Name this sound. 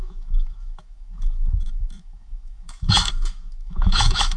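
airsoft gun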